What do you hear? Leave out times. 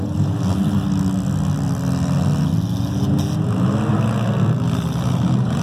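Several demolition derby cars' engines revving and running at once, overlapping, their pitch rising and falling with the throttle as they drive about the arena.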